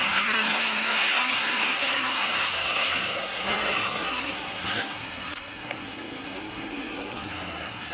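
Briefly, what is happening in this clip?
Rock crawler buggy's engine revving up and down in repeated bursts under load as it climbs a steep rock ledge, running steadily between the blips.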